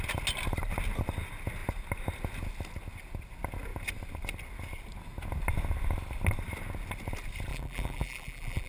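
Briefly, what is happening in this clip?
Water splashing and lapping against the hull of a small sailing dinghy under way, with wind buffeting the microphone as a low rumble and a few sharp knocks from the boat.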